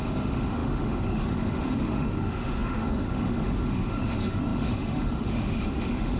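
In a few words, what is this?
glider airflow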